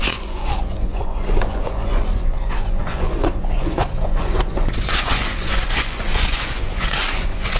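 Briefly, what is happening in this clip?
Close-miked crunching of packed shaved ice being bitten and chewed: a dense, irregular run of crackling crunches. A low steady hum lies underneath.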